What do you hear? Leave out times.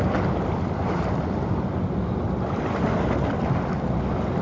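Steady low drone of a passing cargo ship's diesel engine, a constant hum, with wind gusting on the microphone and rushing over it now and then.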